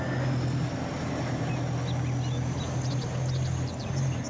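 Japanese Type 16 maneuver combat vehicle's diesel engine running as the eight-wheeled armoured vehicle drives along a road: a steady low drone.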